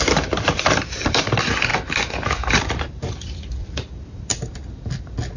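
Paper banknotes rustling and flicking as they are handled and counted, with a few faint clicks after about three seconds.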